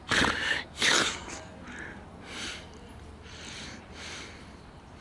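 Short, noisy breaths close to the microphone, about one a second. Two louder ones come near the start.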